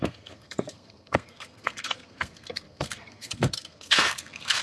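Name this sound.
footsteps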